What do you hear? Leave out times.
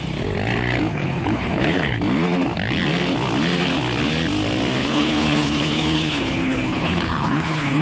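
Race quad's 450 cc single-cylinder four-stroke engine, heard from on board, revving hard and backing off over and over.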